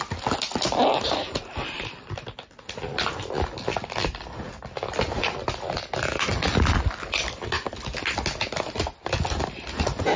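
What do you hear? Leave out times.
Plastic blister tray and cardboard box of an action figure being handled and pulled at, with irregular crinkling, scraping and knocks.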